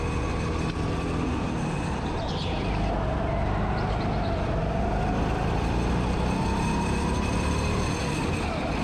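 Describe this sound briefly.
Go-kart driven at speed through a series of corners, its motor pitch rising and falling again and again as it accelerates out of bends and backs off into them. A steady rumble runs underneath.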